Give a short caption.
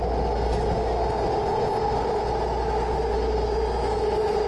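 BART train running at speed, heard from inside the passenger car.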